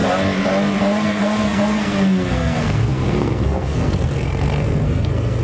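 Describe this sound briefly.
Car engines revving and accelerating.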